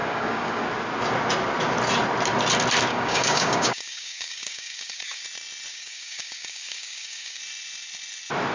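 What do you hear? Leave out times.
Hand assembly of a CNC machine's aluminium frame: metal rails and hardware knocking and clattering, with Allen-key work on the bolts.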